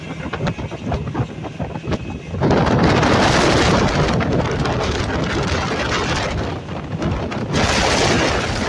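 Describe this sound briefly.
Center-console boat running across open water.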